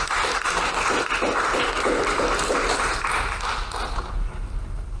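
Congregation applauding, a dense patter of many hands clapping that dies away about four seconds in.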